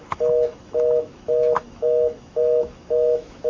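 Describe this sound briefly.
Telephone exchange signalling on the line: three short rising special-information tones.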